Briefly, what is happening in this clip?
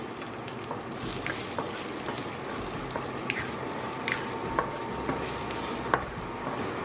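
Sliced onion sizzling in a nonstick frying pan as a wooden spatula stirs it, with sharp knocks from the spatula against the pan now and then.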